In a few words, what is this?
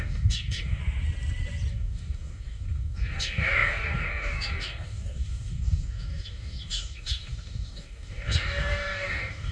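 sheep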